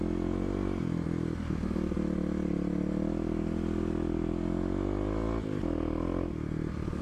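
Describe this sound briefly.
Kawasaki KLX250's single-cylinder four-stroke engine, fitted with an FMF Q4 exhaust, running as the bike is ridden, the revs rising and falling with the throttle.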